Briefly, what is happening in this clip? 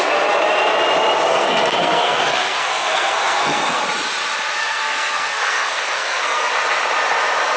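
GBRF Class 66 diesel locomotive, a two-stroke EMD engine, running light and receding.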